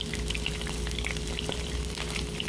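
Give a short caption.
Salmon fillet frying in olive oil in a pan: a steady sizzle made of fast, irregular crackles and pops, over a faint steady hum.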